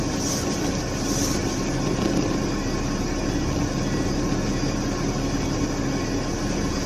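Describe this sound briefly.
A vehicle engine idling steadily, with a low even hum.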